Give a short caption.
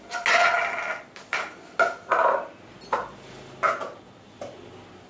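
A metal fork knocking and clinking against disposable cups and a wooden tabletop as the cups are lifted off a stack and set down one by one.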